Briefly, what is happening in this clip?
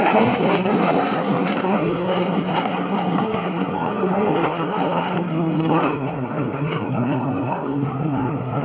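Jet noise from an F/A-18 Super Hornet's twin turbofan engines: a loud, steady rumble with a constant crackle through it.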